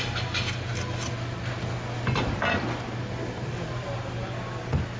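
A large knife scraping and slicing along a mahi mahi's backbone on a wooden cutting board as the fillet is cut free: a few short strokes, then a longer, louder rasp about halfway through. A single sharp knock on the board comes near the end, over a steady low hum.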